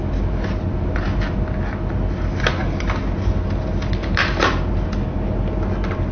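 Plastic snap clips of a Linksys E900 router's case clicking loose as a plastic card is pried along the seam between the covers: a light click about two and a half seconds in, then two sharp snaps in quick succession a little past halfway, with faint scraping of the card between them.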